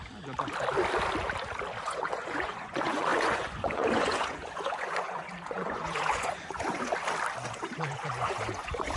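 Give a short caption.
Water splashing and swishing as a seine net is hauled through a shallow river by people wading in it, in uneven swells that rise and fall.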